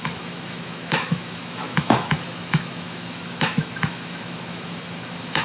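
Computer mouse clicking: about seven sharp, separate clicks at irregular intervals, the loudest a little over half a second in, over a faint steady low hum.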